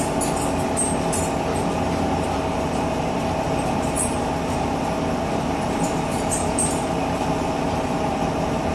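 Steady mechanical hum with a couple of held tones, over scattered light clicks of forks on plates during a meal.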